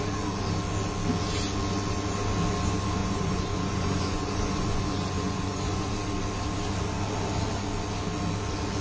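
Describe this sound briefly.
Induction cooktop running steadily under a lidded pan of simmering curry: an even hum with fan noise and a faint steady whine above it, unchanging throughout.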